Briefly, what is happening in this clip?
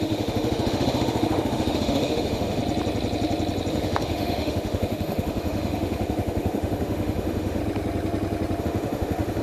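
Kawasaki KLR650 single-cylinder engine running at low speed, heard from the rider's helmet.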